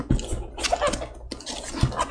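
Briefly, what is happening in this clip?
Plastic-wrapped mailer package crinkling and rustling in short, irregular crackles as it is handled.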